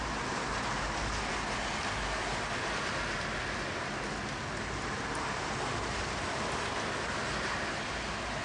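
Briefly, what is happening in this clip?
Steady rain falling, mixed with the hiss of car tyres on the wet road.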